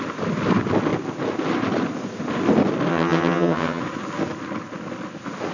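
Rough sea surf breaking and churning against rocky cliffs, swelling and falling back in surges, with gusty wind buffeting the microphone.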